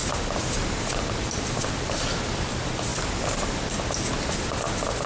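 Light rubbing and scattered faint clicks as the rollers of a Polaroid 100 Land camera are wiped with a damp paper towel to dissolve dried developer chemicals, over a steady hiss.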